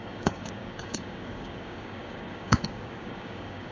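A few short, sharp computer mouse and keyboard clicks over a faint steady hiss: single clicks about half a second and a second in, then a close pair just before three seconds in.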